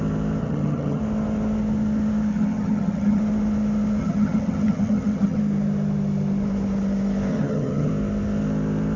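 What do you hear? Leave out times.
Kawasaki Ninja 650's parallel-twin engine through an Arrow full-system exhaust, running at a steady high-rev cruise in sixth gear, its note drifting only slightly in pitch. Heavy wind rush on the microphone lies under it.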